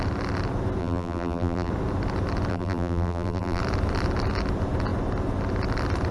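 Camper van driving along, heard from inside the cab: a steady drone of engine and tyre noise with a constant low hum.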